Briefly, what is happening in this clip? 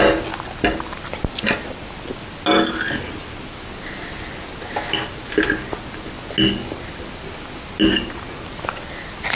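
Metal forks clinking and scraping on ceramic dinner plates: a string of sharp, ringing clinks.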